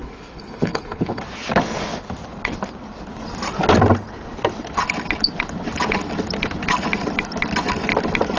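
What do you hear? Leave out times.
Maxitone portable gramophone's spring motor being wound by its hand crank: dense irregular clicking and rattling of the crank and winding gears.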